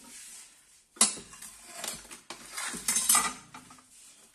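Cling film crinkling and rustling as it is smoothed and pressed down over a dessert dish, with a sharp knock about a second in.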